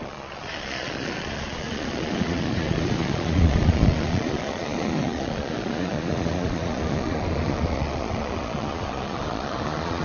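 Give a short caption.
Ocean surf breaking and washing up a sandy shore, with wind buffeting the microphone as a low rumble.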